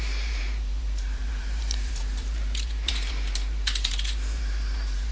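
Computer keyboard typing: a scattered run of light keystrokes in small clusters, over a steady low hum.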